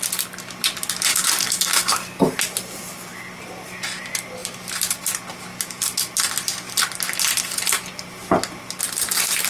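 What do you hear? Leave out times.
Paper and thin plastic packaging crinkling and rustling in bursts as it is unwrapped by hand, with a few sharp clicks.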